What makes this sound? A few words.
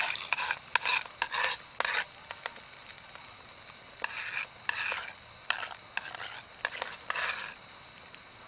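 hot stone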